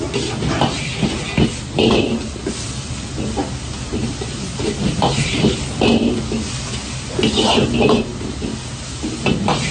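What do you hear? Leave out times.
Metal ladle clanking and scraping against a wok as shredded ginger and chicken pieces are stir-fried and tossed, over a steady sizzle. The clanks come in quick runs.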